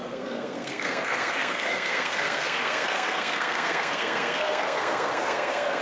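Audience applauding, starting suddenly about a second in.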